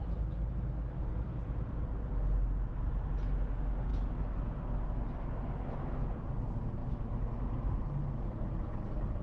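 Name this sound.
bus engine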